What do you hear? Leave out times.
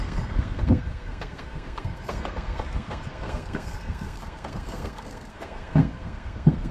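Steady rumbling wind and wave noise aboard a small fishing boat on a choppy sea, with a few dull knocks.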